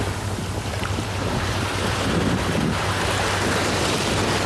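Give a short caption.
Small waves washing up and draining back over a sandy beach, with wind buffeting the microphone.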